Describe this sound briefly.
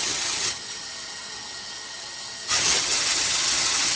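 Electric potter's wheel running: a steady whirring hiss with a thin high whine.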